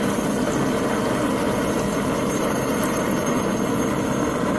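Modified water-cooled Warpfive Stirling engine, heated by a propane burner and driving a small DC generator, running with a steady hiss and whir, throttled back to a low speed at which it no longer charges the iPod.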